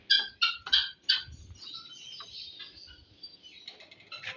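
Birds chirping in a quick run of short, high calls, about three a second, which die down after about a second and a half into fainter, scattered chirps.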